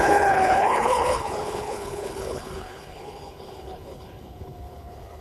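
Pro Boat Veles 29 brushless RC catamaran running flat out across the water: a loud rush of spray and electric-motor whine that fades over the first three seconds as the boat draws away, leaving a faint, steady whine.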